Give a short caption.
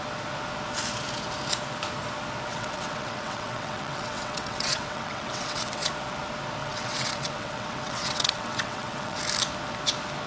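Carving knife slicing shavings off a small wooden horse figure, in about ten short scraping cuts at irregular intervals, over a steady hum.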